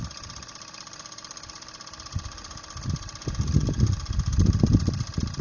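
Steady hiss from small live-steam models, a traction engine and a steam roller, standing in steam. Wind buffets the microphone in irregular low gusts that get stronger in the second half.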